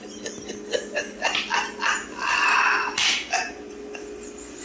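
Stifled, breathy laughter: a string of short, faint gasps and snorts, with a sharp click a little under three seconds in.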